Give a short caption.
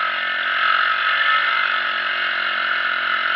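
Four-wheeler (ATV) engine running under way across snow, its pitch rising and falling as the throttle changes.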